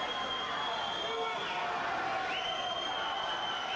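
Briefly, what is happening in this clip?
Spectators cheering and shouting during a swim race in an indoor pool hall.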